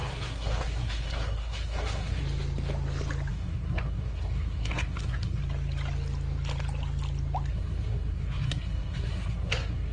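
Steady low hum of a drain jetter's engine running, with water sloshing and splashing as a jetter hose is worked by hand down into a flooded, submerged drain.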